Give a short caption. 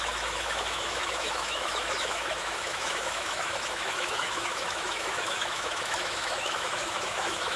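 Fast-running woodland stream flowing steadily, an even rush of water.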